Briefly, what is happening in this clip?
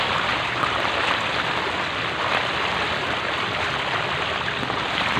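Floodwater rushing and splashing steadily as something moves through it, with a couple of brief knocks.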